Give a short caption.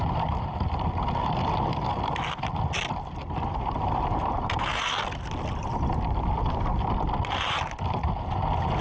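Old Town Vapor kayak hull pushing through thin, broken lake ice, with ice fragments scraping and knocking along the hull over heavy wind rumble on the microphone.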